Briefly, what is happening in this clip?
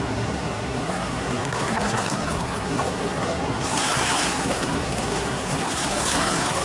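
Pool water sloshing and splashing as a swimmer does breaststroke, the kick and arm pull churning the surface.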